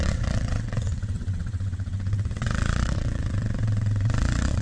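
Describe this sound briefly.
ATV (quad) engines running: a steady, close low engine note, with a quad revving in several bursts as it works through a muddy pit.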